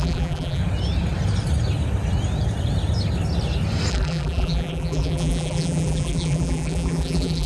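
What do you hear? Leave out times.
Small birds chirping and twittering.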